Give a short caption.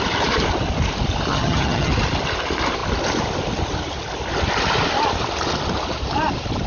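Sea water washing against a rocky shore and a swimmer splashing, with wind rumbling on the microphone.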